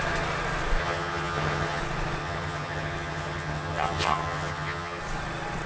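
Tractor's diesel engine running steadily as it pulls a mole plough through the ground, a heavy pull for the tractor.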